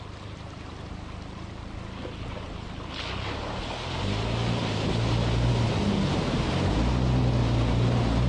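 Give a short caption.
A Jeep Wrangler fords a shallow, rocky creek, its tyres splashing through the water. Its engine hum grows steadily louder as it approaches over the sound of the moving water.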